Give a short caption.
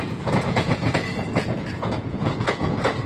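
Indian Railways passenger coach running along the track, heard from its open window.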